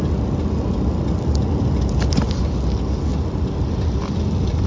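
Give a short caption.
Steady low rumble of a car driving, heard from inside the cabin: engine and road noise.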